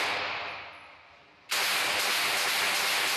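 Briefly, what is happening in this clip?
FN M249 SAW light machine gun firing on full auto, in about six bursts.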